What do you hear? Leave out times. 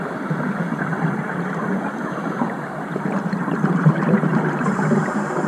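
A scuba diver breathing on a regulator, heard underwater from the camera.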